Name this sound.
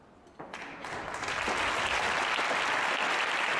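applause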